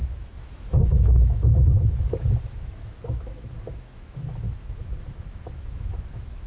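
Dull thumps and knocks on a fishing kayak's hull as gear is handled aboard, heaviest about one to two and a half seconds in, then lighter scattered knocks over a low rumble.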